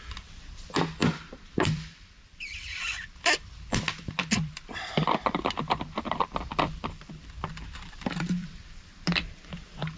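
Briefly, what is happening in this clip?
Water being squeezed through a Sawyer Mini filter, pouring and dripping into a container. Frequent clicks and knocks come from handling the plastic pouch and filter.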